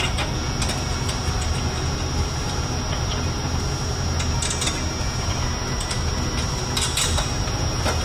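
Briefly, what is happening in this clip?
Scattered light metallic clicks of washers and nuts being fitted by hand onto the strut-top studs, over a steady low hum and a thin high whine.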